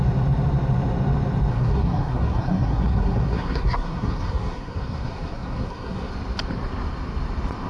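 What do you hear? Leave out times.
ALn 668 diesel railcar running along the line.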